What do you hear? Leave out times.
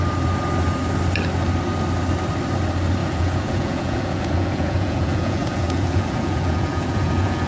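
A rice combine harvester's engine and cutting machinery run steadily as it works toward the camera through a boggy paddy, with a low hum and a thin steady whine. The sound grows slowly louder as the combine closes in, mixed with the engine of a tracked grain carrier nearby.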